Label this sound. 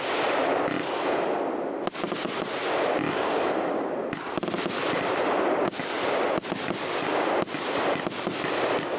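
firework cake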